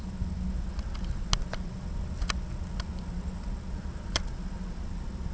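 About six faint, sharp clicks at irregular intervals over a steady low hum.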